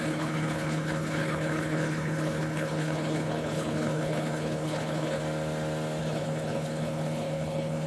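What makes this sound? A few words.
boat engine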